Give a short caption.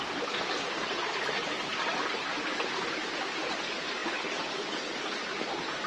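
A steady rush of water.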